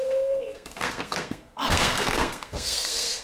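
Large paper shopping bag rustling as it is handled, then set down on a table with a loud thump about one and a half seconds in, followed by a short crinkle of paper.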